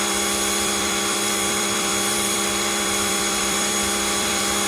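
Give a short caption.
Pressure washer running steadily with a constant machine hum, its wand spraying water onto concrete.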